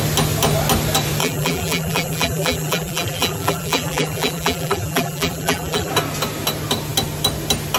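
Chipping hammer rapping on a freshly welded steel part to knock off the slag, a steady run of sharp metal blows about three a second that stops shortly before the end. A steady low hum runs underneath.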